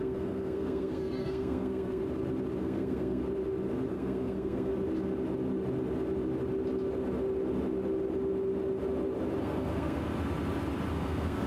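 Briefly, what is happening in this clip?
Cabin sound of a De Havilland Canada Dash 8 Q400 turboprop taxiing: its Pratt & Whitney PW150A engines and propellers drone steadily with a hum of several held tones.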